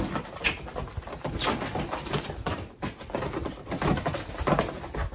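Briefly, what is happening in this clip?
Kittens playing in a fabric playpen: soft thumps, scuffling and claws scratching the blanket and mesh walls as they pounce, wrestle and climb. It comes in spells with a couple of short lulls.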